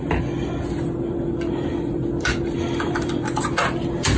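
Clicks and knocks of a glass sauce jar and its plastic lid being handled and set down on a stone countertop. The taps are scattered at first, then come in a quick cluster, with the sharpest knocks near the end, over a steady low hum.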